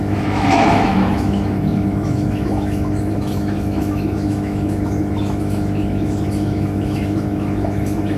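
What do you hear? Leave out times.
Aquarium pump and filter humming steadily.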